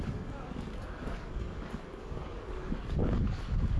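Footsteps of a person walking on a paved footpath, close to the microphone, with a louder burst of sound a little after three seconds in.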